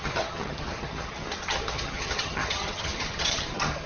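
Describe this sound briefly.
Cardboard trading-card hobby box and foil card packs being handled: a scattering of light taps and clicks as the box is opened and its packs are pulled out.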